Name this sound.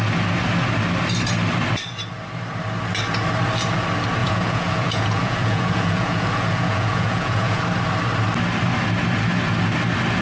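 kitchenware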